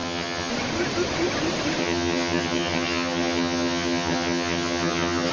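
Water from a wide, many-stranded waterfall falling steadily into a rocky pool: an even, unbroken rush of water.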